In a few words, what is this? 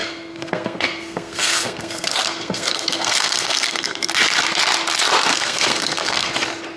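card pack wrapper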